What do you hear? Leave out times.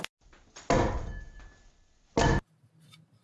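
A run of short, abruptly cut workshop sounds of tools working wood.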